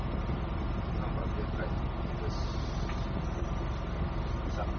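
Steady engine running inside the cabin of a dual-mode vehicle, a road-rail microbus. Near the end a single steady horn blast begins, sounded as the vehicle sets off on the rails in train mode.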